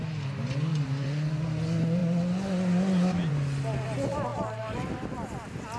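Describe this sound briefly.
Engines of several compact pickup race trucks revving on a dirt track, their pitch rising and falling with the throttle as they go around.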